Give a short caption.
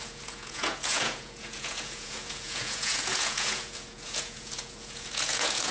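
Plastic bubble-wrap packaging crinkling and crackling in several short bursts as it is pulled and cut away from a box.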